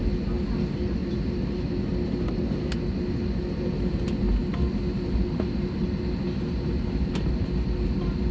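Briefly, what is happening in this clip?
Jet airliner cabin noise while taxiing: a steady low rumble of the engines at idle and the wheels rolling on the taxiway.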